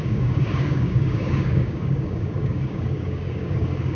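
Steady low road and engine rumble heard inside the cabin of a car driving on a highway.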